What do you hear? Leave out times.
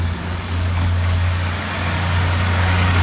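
KiHa 48 diesel railcar pulling away and passing, its diesel engine droning low under the rush of the wheels.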